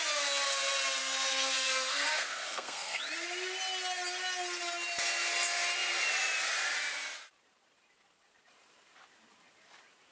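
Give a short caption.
Jobsite table saw ripping a board.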